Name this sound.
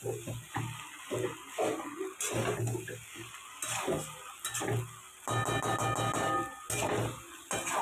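spatula stirring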